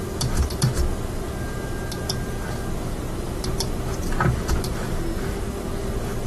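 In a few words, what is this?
computer keyboard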